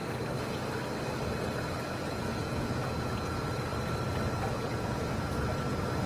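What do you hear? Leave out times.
Scale model dozer tugboat running under way: a thin steady motor whine over a constant rushing background.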